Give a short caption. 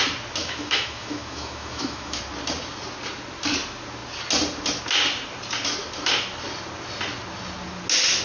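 Plastic parts of a CHAOS Tower ball-run kit clicking and rattling as track pieces and connector arms are fitted onto the tubular frame, with a few sharp snaps spread through.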